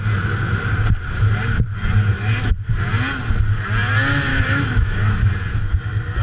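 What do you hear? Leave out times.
Racing snowmobile engine revving up and down over and over as the throttle is worked, heard from the rider's seat with wind rushing over the microphone.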